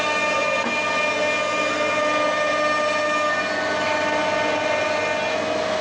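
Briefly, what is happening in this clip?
Three-spindle CNC router's spindles running and routing solid wood parts, a steady mechanical whine made of several high steady tones over a rushing noise.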